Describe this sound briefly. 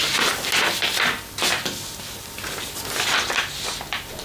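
Sheets of paper being picked up and handled on a desk: a run of short, crisp rustles and taps.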